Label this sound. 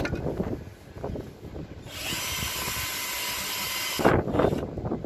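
cordless drill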